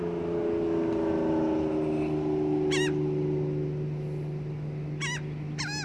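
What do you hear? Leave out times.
Laughing gulls calling.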